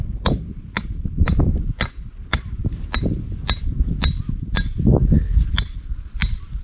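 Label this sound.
hammer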